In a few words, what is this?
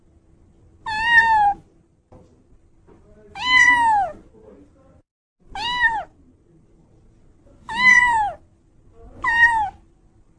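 cat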